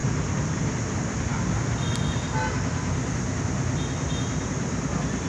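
Steady road-traffic noise, a low even rumble, with a faint short horn toot about two seconds in.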